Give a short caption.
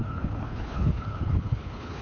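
Cordless drill boring a pilot hole through a pressure-treated 2x4 into a post, its motor whine rising and falling in pitch as the trigger is eased and squeezed, over a steady low rumble.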